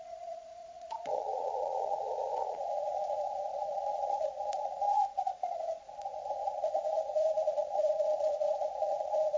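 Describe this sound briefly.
Icom IC-7600 receiver audio on the 80 m CW band. First a single steady Morse tone comes through the 50 Hz filter.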